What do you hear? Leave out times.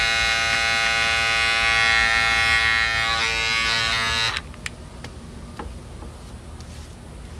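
Wahl electric hair clipper running with a steady buzz as it cuts through mustache stubble.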